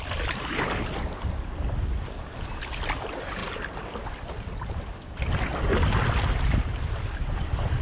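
Wind rumbling on the microphone, with water splashing and lapping around a stand-up paddleboard. The rumble swells in gusts, strongest at the start and again from about five and a half seconds in.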